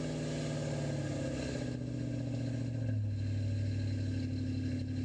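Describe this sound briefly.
2000 Lincoln LS 3.9-litre V8 through Flowmaster 40-series mufflers with the resonator deleted for straight pipe, starting up at the exhaust.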